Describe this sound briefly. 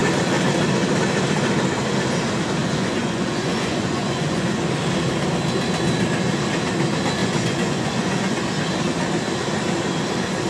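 Union Pacific coal train's loaded coal cars rolling across a steel girder railroad bridge.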